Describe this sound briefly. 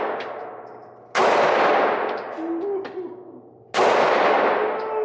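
Handgun fired slowly at an indoor range.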